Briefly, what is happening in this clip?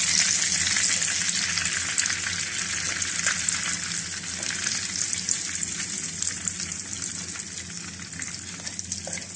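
Oil sizzling steadily around besan-battered stuffed green chillies frying in a pan, nearly done and cooked on all sides.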